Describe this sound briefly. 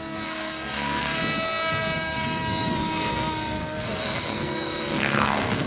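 Electric Blade 700X RC helicopter flying 3D aerobatics: a steady whine from motor and rotor, with the pitch gliding up and down as it manoeuvres.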